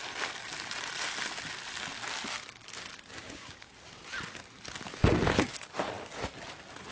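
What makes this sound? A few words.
plastic packaging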